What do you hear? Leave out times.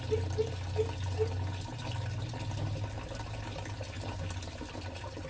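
Engine coolant gushing out of a disconnected heater-circuit hose on a VW T4.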